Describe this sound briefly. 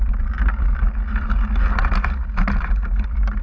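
Mountain bike riding fast over a rough rock and dirt trail: constant rattling and sharp knocks from the bike over bumps, over a heavy rumble of wind buffeting the microphone.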